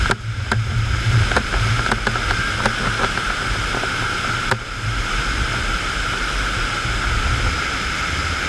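Iguazu Falls waterfall pouring at very close range, a loud, steady rush of water, with spray and wind buffeting the camera's microphone and a few faint ticks of droplets hitting it.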